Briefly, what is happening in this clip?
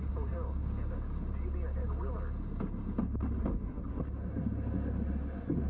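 Car interior heard through a dashcam microphone in a storm.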